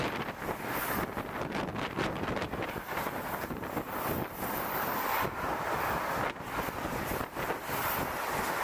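Container freight train's wagons rolling past at speed close by: a steady loud rush and rumble of steel wheels on rail.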